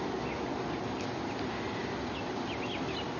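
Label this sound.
ambience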